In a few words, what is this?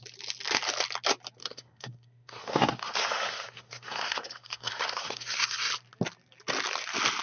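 foil wrapper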